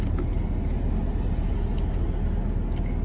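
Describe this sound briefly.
Steady low hum inside a parked car's cabin, with a few faint clicks and taps from a metal spoon and a honey bottle being handled.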